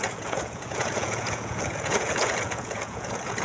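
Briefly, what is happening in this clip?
Motorcycle engine running steadily on the move, with road and wind noise and many small clicks and knocks throughout.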